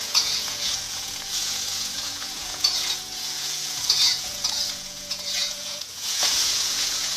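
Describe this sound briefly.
Egg and garlic chives sizzling in hot oil in a wok while being stir-fried, with a spatula scraping and tapping against the pan at irregular intervals.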